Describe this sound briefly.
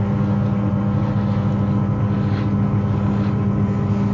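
Electric potter's wheel motor running with a steady low hum while clay is thrown on it.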